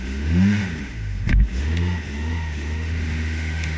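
Side-by-side UTV engine revving up as it pulls away through snow, then running steadily. A single loud thump about one and a half seconds in.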